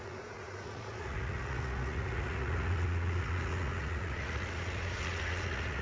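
Allis-Chalmers 7060's 301 cubic-inch six-cylinder diesel engine running steadily, hooked to a pulling sled, growing louder about a second in and then holding at one even pitch.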